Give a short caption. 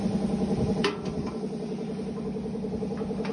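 A steady, pulsing engine-like machine drone runs throughout from some other running machine, since the grinder on show has no motor fitted.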